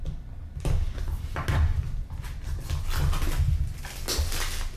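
Clear plastic wrap being peeled and torn off a small sealed trading-card box, crinkling and crackling in irregular rustles, the loudest about two seconds in and again near four seconds, as the box is handled.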